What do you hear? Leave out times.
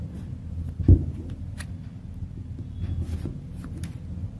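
Scissors cutting and prying at the plastic shrink-wrap on a small cardboard box, with a few sharp clicks and knocks as the blades and box are handled, over a low steady hum.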